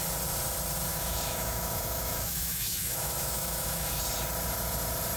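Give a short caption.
Dual-action airbrush spraying paint in a steady hiss of compressed air as dagger strokes are laid down on paper.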